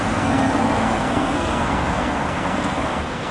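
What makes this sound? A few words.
traffic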